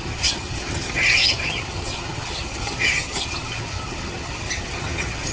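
Common starlings, juveniles and an adult, giving short high calls several times at irregular intervals.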